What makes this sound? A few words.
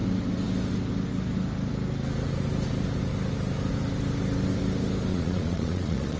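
lawn mower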